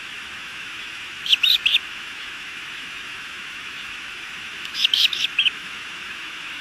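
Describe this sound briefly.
Osprey calling at the nest.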